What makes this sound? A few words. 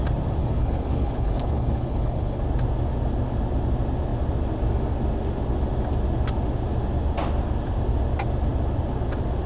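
car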